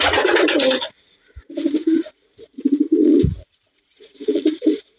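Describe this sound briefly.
Pigeons cooing at a nest.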